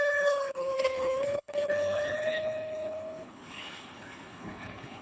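A woman singing one long held note with a slight waver, sinking a little in pitch and rising again before it ends about three seconds in.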